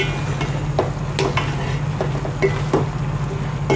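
Wooden spatula stirring sliced chayote and chicken in a metal pot, with irregular scrapes and knocks against the pot about twice a second over a faint sizzle. A steady low hum runs underneath.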